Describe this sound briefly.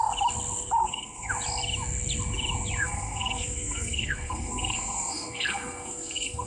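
Wild birds calling.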